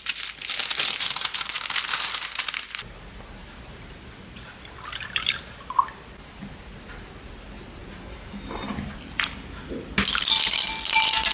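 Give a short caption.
A kitchen knife cuts through a baked chocolate genoise sponge on a marble board, with scattered sharp knocks of the blade on the stone.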